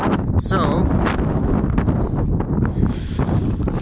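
Wind blowing across the microphone: a steady low rumble throughout.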